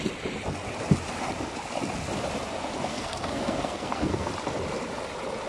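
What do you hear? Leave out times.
A big shoal of pangasius (striped catfish) thrashing at the pond surface in a feeding frenzy as they scramble for thrown feed pellets. The water churns continuously.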